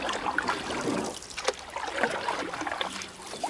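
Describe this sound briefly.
Water splashing and trickling, irregular.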